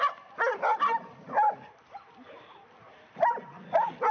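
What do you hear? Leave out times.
Dogs barking and yipping in short, quick runs while playing together, with brief lulls between the runs.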